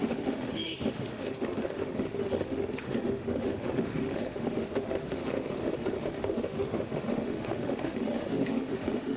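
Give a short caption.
Lassi being churned by hand: a wooden churning stick spun back and forth between the palms in a small steel vessel, with occasional light clinks of metal, over a steady engine-like hum of street noise.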